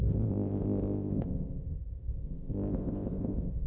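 Wind buffeting the camera microphone in two strong gusts, heard as a loud low rumble, with a single sharp click about one and a half seconds in.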